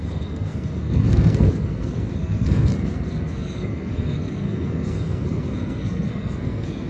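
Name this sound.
car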